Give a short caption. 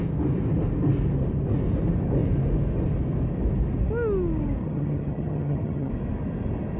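BNSF mixed freight train's boxcars and tank cars rolling past close by: a steady noise of steel wheels on the rails.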